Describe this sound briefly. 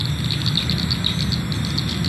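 Swiftlet calls around a swiftlet house: rapid high chirping, repeated over and over, above a steady low rumble.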